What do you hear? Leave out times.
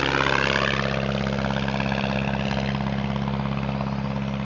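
Continental A-65 four-cylinder air-cooled engine and propeller of a light airplane making a low pass overhead.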